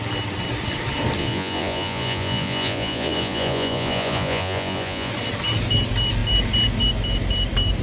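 Car on a rain-wet road heard from inside the cabin: engine and tyre noise, with a low rumble that grows louder about five seconds in. A faint high beep repeats about three or four times a second.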